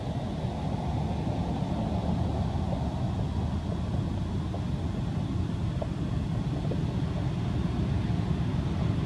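Steady low outdoor rumble with no distinct events, growing slightly louder near the end.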